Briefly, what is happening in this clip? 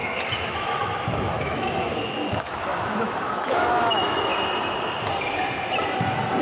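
Badminton doubles play in a large sports hall: sharp racket strikes on the shuttlecock and players' footwork on the court, over a steady background of voices in the hall.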